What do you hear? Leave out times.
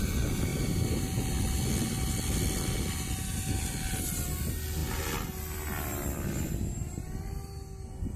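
SAB Goblin Kraken 580 electric RC helicopter in flight.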